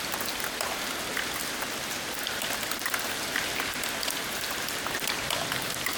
Herserange, France - Rain symphony - VII - Allegro
This is a one hour sound of the rain onto the gigantic roofs of an abandoned factory. This warehouse is the Herserange wire drawing plant, located in Lorraine, France. It has been in a state of abandonment for 20 years. In 1965, Longwy area was the lifeblood of 26,000 steelmakers. Today, absolutely everything is dead. Areas are devastated, gloomy and morbid.
Fortunately, I had the opportunity to make a poetic visit, since I had the rare and precious opportunity to record the rain in all its forms. The gigantic hangar offers a very large subject, with many roof waterproofing defects.
I made two albums of this place : a one-hour continuity of rain sound (the concerto) and a one-hour compilation of various rain sounds (the symphony). Here is the sound of the symphony.
VII - Allegro